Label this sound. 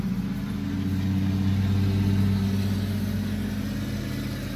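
car engine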